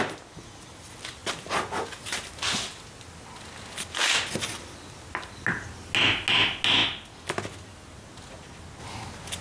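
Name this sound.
hammer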